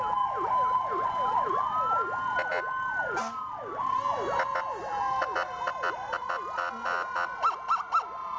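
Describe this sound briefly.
Sirens of several fire trucks sounding together as they drive past.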